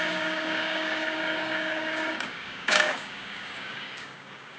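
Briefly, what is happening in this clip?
Epson L3210 ink tank printer running its head cleaning cycle.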